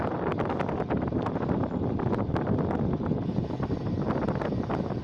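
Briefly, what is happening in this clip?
Wind rushing over the microphone of a camera moving at cycling speed alongside road cyclists: a loud, steady buffeting noise.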